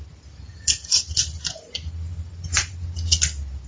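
Cutting a slit through cosplay foam by hand: a faint scatter of short, sharp cutting clicks, a few around the first second and a cluster near the end.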